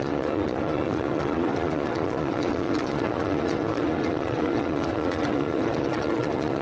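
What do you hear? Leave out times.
Turbocharged LS V8 of a Tatum sand car running under way across the sand, its engine note held at a steady pitch.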